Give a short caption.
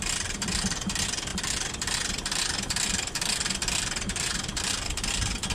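Steady wind buffeting the camera microphone, a loud fluttering rumble with hiss over it.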